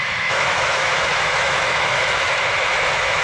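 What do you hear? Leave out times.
Large aircraft engines running, a steady loud rush with a high whine.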